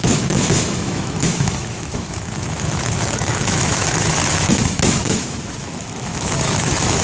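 Aerial firework shells bursting: about five sharp bangs, the loudest just past the middle, over the continuous noise of the display.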